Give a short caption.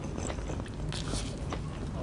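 Close-miked eating of a mouthful of murtabak, the meat-and-egg-stuffed pan-fried bread: faint chewing and biting with scattered small crunches and mouth clicks.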